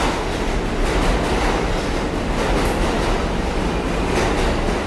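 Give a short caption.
R160 subway train pulling out of the station, its cars rolling past close by with a loud, steady running noise and repeated clacks of wheels over the rail joints.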